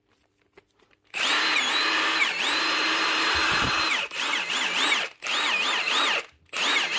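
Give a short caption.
Milwaukee M18 cordless impact wrench free-spinning with no load, started after a few handling clicks: one long run, several short bursts with the motor speed wavering.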